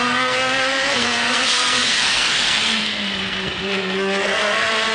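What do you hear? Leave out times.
Open-wheel formula race car engine heard from the cockpit at racing speed: the revs drop off and climb again several times as the car brakes, shifts down and powers out of corners.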